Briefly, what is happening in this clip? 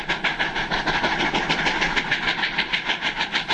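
Two steam locomotives double-heading a passenger train, their exhausts chuffing in a rapid, steady beat as they work hard.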